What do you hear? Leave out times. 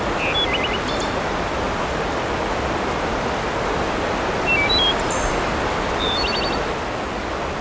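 Waves washing on a shore.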